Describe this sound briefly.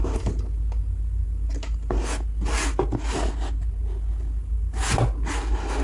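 Hands handling and turning a cardboard toy box with a clear plastic window: irregular rubbing and scraping against the cardboard.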